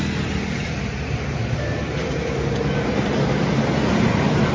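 Road traffic: passing motor vehicles, including a scooter, making a steady low rumble that grows a little louder toward the end.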